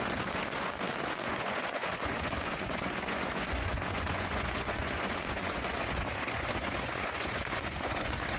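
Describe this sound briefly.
Steady rain falling on a fabric hunting blind, heard from inside: a dense, even patter of many small drops.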